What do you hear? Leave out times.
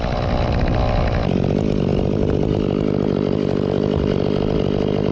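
Stihl chainsaw running at full throttle as it cuts through the trunk of a large cedar.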